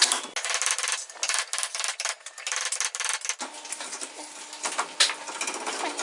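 Wood chisel pushed by hand, paring out the mortise in a wooden plane body, with irregular scraping and crunching clicks as the fibres are cut.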